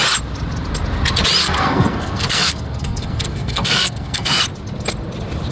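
Irregular metallic clinks and knocks from taking the rear wheel off a BMW E90: the wheel bolts being unscrewed and the wheel lifted away from the hub.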